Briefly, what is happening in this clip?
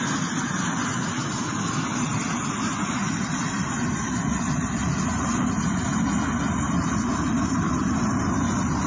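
A private jet's engines running at takeoff power: a steady rushing noise with a faint high whine.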